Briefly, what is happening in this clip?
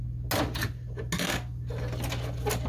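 Clicks, knocks and rattles of plastic and sheet-metal printer parts being handled.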